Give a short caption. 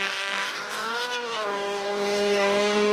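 Rally car engines at high revs on a gravel stage: the pitch climbs and falls with gear changes and lifts as the first car passes.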